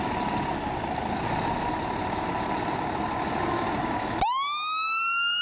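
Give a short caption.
Fire engine siren sounding a wail: a quick rise in pitch.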